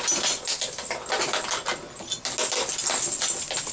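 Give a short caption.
Fishing tackle being rummaged through and picked up.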